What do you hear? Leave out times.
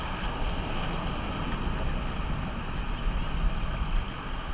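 Wind buffeting a GoPro's microphone in a steady low rumble, over the continuous wash of ocean surf breaking on the beach.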